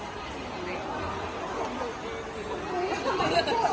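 People chattering, several voices talking over one another, growing busier and louder near the end.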